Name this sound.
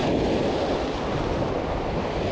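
ocean waves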